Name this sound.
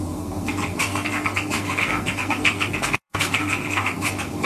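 scratching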